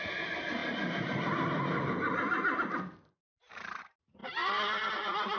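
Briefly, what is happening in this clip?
Horses neighing.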